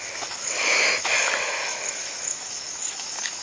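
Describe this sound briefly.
Insects chirring steadily in the background.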